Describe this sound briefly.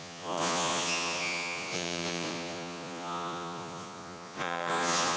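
Doubles badminton play in a large indoor hall: rackets striking the shuttlecock and shoes on the court floor, under spectators' voices.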